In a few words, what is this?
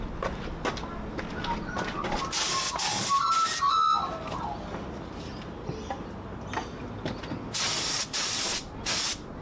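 spray gun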